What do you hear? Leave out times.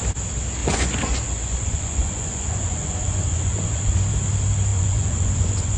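Steady high-pitched insect chorus, one unbroken trill, over a low rumble of wind or handling noise.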